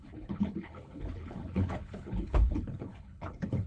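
Irregular low rumbling and scattered knocks aboard a small boat at sea, the loudest a low thump about two and a half seconds in.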